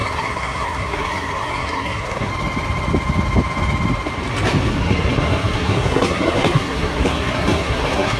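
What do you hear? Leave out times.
Heritage diesel-hauled passenger train heard from an open carriage window: a steady rumble of wheels on the track with irregular sharp clicks over the rail joints.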